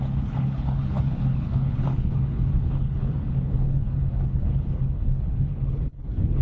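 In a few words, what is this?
tractor engine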